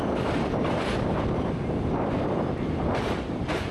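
Indian express train running at speed, heard from the carriage: a dense rumble of wheels on rails with wind buffeting the microphone. Two sharp knocks come a little after three seconds in.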